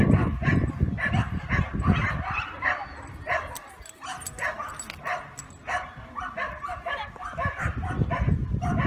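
Dog barking repeatedly in quick, high barks, with a short lull about four seconds in, over a low rumble that is strongest at the start and near the end.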